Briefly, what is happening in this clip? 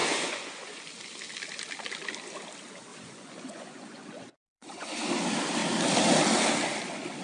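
Ocean surf breaking and washing in as a steady rush that swells with each wave and ebbs between them, about six surges in half a minute.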